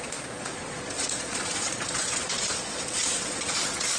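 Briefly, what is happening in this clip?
Rustling and crinkling with light clicks and taps as small cardboard matchboxes are handled and set down on a tile floor.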